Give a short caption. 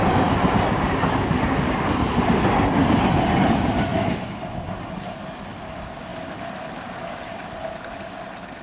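Electric multiple-unit (EMU) suburban train.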